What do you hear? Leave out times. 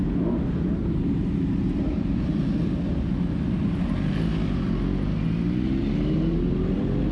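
Big sport motorcycles running, a steady heavy rumble.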